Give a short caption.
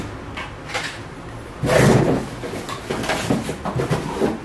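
Objects being handled and moved about: rustling and knocks.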